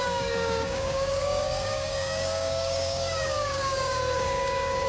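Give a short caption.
Desktop CNC router moving through a job: its stepper motors whine in several tones that glide up and down in pitch as the axes speed up, slow and change direction.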